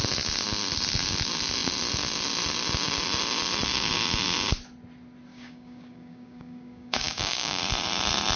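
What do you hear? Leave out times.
Wire-feed welder arc welding a steel support bracket onto a steel lawn-mower deck.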